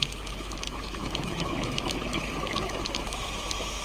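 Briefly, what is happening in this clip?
Underwater sound of a scuba diver's regulator breathing.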